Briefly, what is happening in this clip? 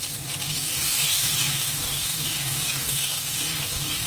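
Garlic and ginger paste frying with a steady sizzle in hot oil in an iron kadai, stirred with a steel spatula that scrapes the pan.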